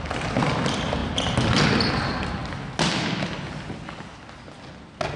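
A futsal ball being kicked and bouncing on a wooden gym floor: several sharp thuds with a hall echo, the sharpest about two and a half seconds in, mixed with brief squeaks of shoes on the court.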